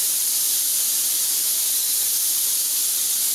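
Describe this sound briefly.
Parpas THS100X machining centre's TMT50 milling head cutting a pocket in a metal block.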